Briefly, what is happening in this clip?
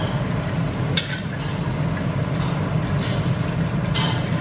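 Gas wok burner running with a steady low hum under a wok of hot frying oil. Scattered sharp metal clinks and scrapes come from a wire strainer and ladle working against the steel wok as fried cashews are lifted out and drained.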